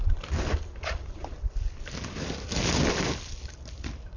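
Crunching and rustling of footsteps moving through brush and loose gravel, with a louder, longer rustle about three seconds in.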